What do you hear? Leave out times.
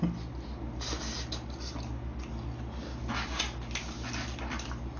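Close-up mouth sounds of a person chewing and biting into sticky sauced yangnyeom fried chicken, with small chopstick clicks against the box, over a steady low hum.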